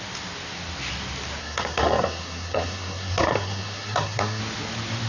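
Short sharp noises picked up right at a handheld microphone held to the mouth, about six of them in the middle seconds, over a low steady hum.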